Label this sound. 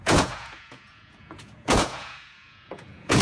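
pistol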